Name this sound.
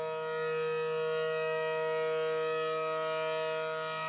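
tornado siren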